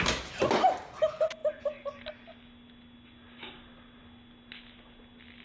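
A person bursting out laughing, loud at first, then a quick run of short "ha"s that trails off. Afterwards only a faint steady hum remains.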